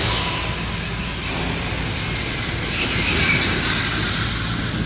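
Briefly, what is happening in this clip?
Electric RC cars running laps, their motors whining up and down in pitch over a steady rush of tyre noise. A steady low hum sits underneath.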